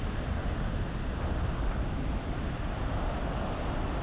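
Loud wind noise on the microphone over the steady wash of breaking ocean surf.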